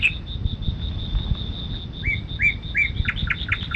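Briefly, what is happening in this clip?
Birds chirping in quick runs of short notes over a steady high-pitched buzz, with a low rumble underneath.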